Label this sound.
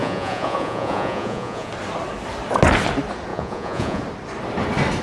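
bowling ball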